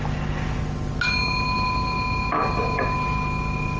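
A metal bell struck once about a second in, ringing on with a clear, sustained high tone. Two short duller knocks follow about two and a half and three seconds in, while the ring carries on. A steady low hum sits underneath.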